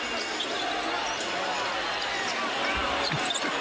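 Basketball arena game sound: a crowd murmuring, a ball being dribbled on the hardwood, and short high squeaks typical of sneakers on the court, with a low thud near the end.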